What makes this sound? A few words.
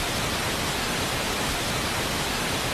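static noise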